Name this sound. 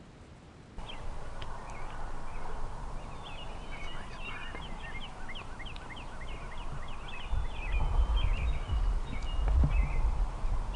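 songbirds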